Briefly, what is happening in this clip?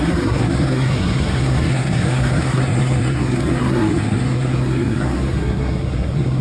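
Beechcraft J35 Bonanza's piston engine and propeller heard from inside the cabin, a loud steady drone during a low pass and climb-out.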